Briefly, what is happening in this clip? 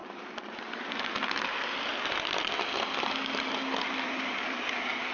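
HO scale model train rolling along the track, heard from a small camera riding on a flatcar: a steady rattle of metal wheels on rail with many sharp clicks.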